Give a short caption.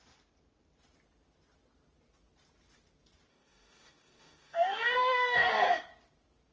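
A woman's high wailing cries, each rising and falling in pitch.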